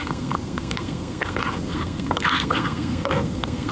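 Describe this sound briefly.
A plastic spoon stirring and scraping thick food in a metal canteen cup, with many short clicks of the spoon against the cup's sides, over a steady low rush from the alcohol stove burning beneath.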